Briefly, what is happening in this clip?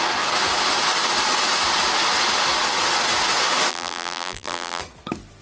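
Large propane torch burning with a loud, steady hiss as its flame heats a copper pipe joint for soldering.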